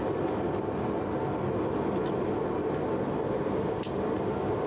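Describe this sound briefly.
A forge running with a steady, even rushing noise, with a few faint clinks of the tongs and blade.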